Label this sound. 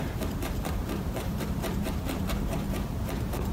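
felting needle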